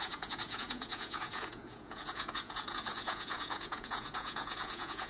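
Fine sandpaper rubbed in quick back-and-forth strokes over a small soldered brass fishing lure, cleaning up the solder. The scratching pauses briefly a little over one and a half seconds in, then carries on.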